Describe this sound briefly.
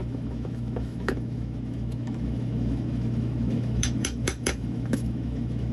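A peg awl driven into a leather boot sole to make holes for wood pegs.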